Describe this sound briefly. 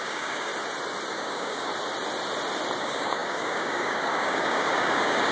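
Steady rush of water pouring over a dam spillway into the pool below, growing gradually louder.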